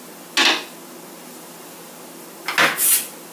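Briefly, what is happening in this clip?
Objects being set down and handled on a wooden worktable: a few short, sharp knocks.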